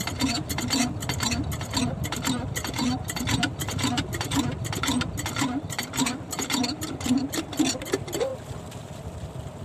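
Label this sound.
hand pump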